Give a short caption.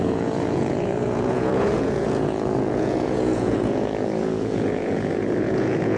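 Speedway motorcycle engine running at high revs, its pitch rising and falling again and again as the throttle is worked.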